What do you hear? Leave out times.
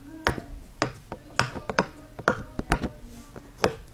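Silicone pop-it fidget toy being pressed, its bubbles popping one after another.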